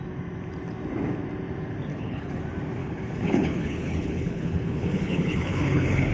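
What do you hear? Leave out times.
Diesel engine of a heavy dump truck running as it drives along the road, with tyre and road noise.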